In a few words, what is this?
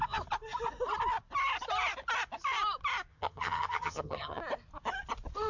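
chicken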